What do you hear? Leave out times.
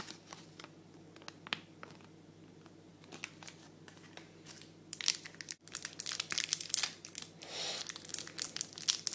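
Small clear plastic bag crinkling and tearing as fingers pull it open.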